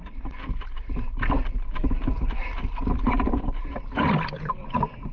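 Water sloshing and splashing irregularly around a camera held at the water's surface, over a steady low rumble, with a stronger splash about four seconds in.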